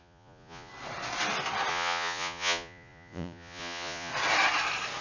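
Wide drywall knife scraping joint compound across a plaster wall in two long strokes, with a sharp click between them.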